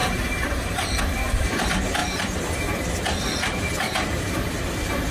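Machine-shop clatter: a steady low machinery drone with many sharp metallic clinks at uneven intervals, and a faint high steady tone that comes and goes.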